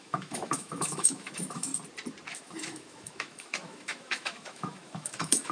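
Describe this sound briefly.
Dogs at play on a wooden deck: claws clicking and scrabbling irregularly on the boards.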